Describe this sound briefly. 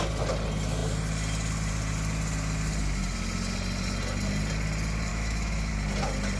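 John Deere 670 compact tractor's three-cylinder diesel engine running steadily as the tractor drives and works its loader, its engine note shifting up and down a few times.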